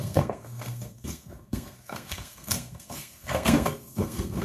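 Cardboard box flaps being pulled open by hand, scraping and knocking against each other, with the keyboard's plastic wrapping crinkling. It is an irregular run of rustles and short knocks.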